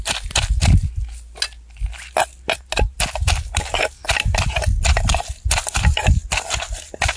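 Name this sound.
knocking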